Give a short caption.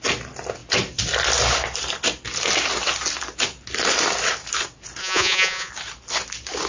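Hands squishing and kneading clear slime mixed with small beads and glitter: fast, irregular wet crackles and pops.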